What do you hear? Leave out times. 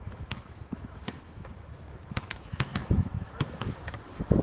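Skateboard wheels rolling on a hard court, with several sharp clacks of the board striking the ground at scattered moments.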